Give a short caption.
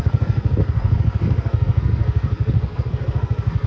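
A vehicle engine running close to the microphone, a fast low pulsing that swells and eases as the throttle changes. Scattered knocks and rattles from the rough dirt track sound over it.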